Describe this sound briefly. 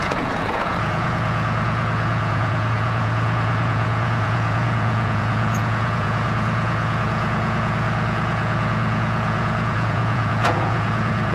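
RNLI inshore lifeboat's engine running steadily under way.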